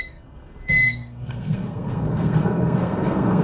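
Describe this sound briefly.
Philco PFR2200P air fryer oven's touch panel beeping: three quick short beeps as the timer is set.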